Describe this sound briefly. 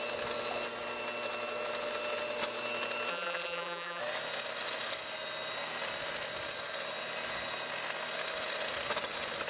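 Electric stand mixer beating cake batter: a few clicks.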